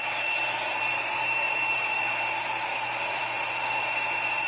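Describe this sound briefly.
Handheld hair dryer blowing steadily, used to push wet poured acrylic paint across a canvas.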